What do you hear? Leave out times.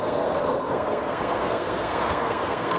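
Boeing 747-8 freighter's four GEnx-2B turbofans at takeoff thrust as it climbs out overhead: a loud, steady jet roar with a whining tone that slowly falls in pitch.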